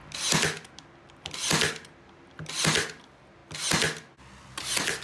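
Ryobi AirStrike cordless nailer firing six times, about once a second, each shot a short whoosh and snap as it drives a nail into pine boards.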